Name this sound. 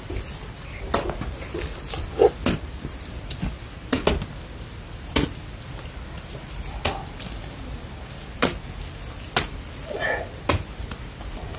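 mud plaster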